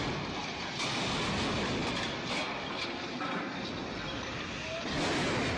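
A truck crane toppling over with a bulldozer slung from it: a loud, continuous rumbling clatter of heavy metal, broken by several sharp bangs, and loudest near the end.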